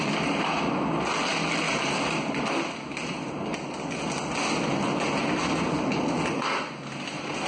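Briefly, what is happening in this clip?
Clear plastic bag crinkling and rustling as it is handled and cut open with scissors, with a few sharp clicks.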